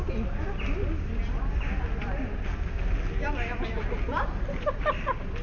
Paviljoensgracht Den Haag, Netherlands - Evening traffic
Cars, bikes, voices, birds moving along the "gracht" Binaural Soundman mics.